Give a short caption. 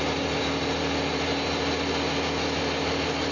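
Liebherr LTM 1120-4.1 mobile crane's diesel engine running steadily while the counterweight hydraulic cylinders retract.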